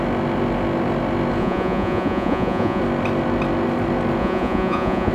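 Steady low background hum made of several fixed tones, with no speech over it.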